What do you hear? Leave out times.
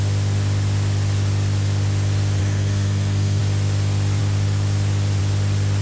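Steady electrical hum with hiss and no recorded sound, since the footage is silent.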